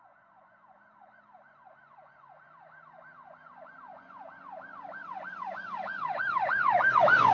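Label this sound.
siren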